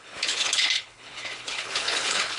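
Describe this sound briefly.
Foil-lined MRE pretzel pouch crinkling and rustling as it is torn open and handled.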